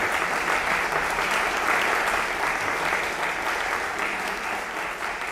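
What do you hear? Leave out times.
Audience applauding after a live string orchestra performance.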